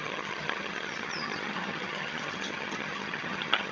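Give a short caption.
Steady background hiss and hum with a scattering of sharp, light clicks.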